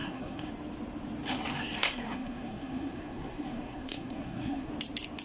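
Light clicks and taps of pink plastic toy bangle bracelets being picked up and handled, with a soft rustle about one and a half seconds in and a quick run of four clicks near the end. A faint low hum runs underneath.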